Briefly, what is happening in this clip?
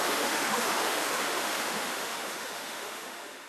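Steady rushing water, swelling and fading in two stretches.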